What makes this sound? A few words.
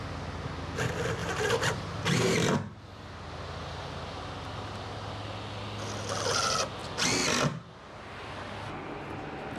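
cordless drill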